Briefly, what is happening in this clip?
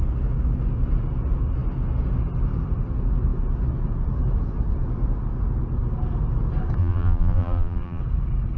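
Steady road and engine rumble of a car driving in traffic, heard from inside the car.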